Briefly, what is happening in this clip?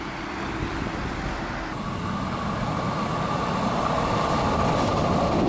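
Red Rhaetian Railway electric train approaching along the track. Its running noise grows louder.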